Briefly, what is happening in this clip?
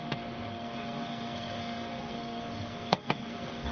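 A wooden spatula stirs a thick roux and milk in a stainless steel saucepan, knocking sharply against the pan now and then. Underneath runs a steady mechanical hum with two held tones.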